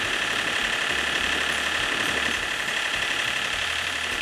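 John Deere 4400 tractor's Yanmar diesel engine running steadily at idle.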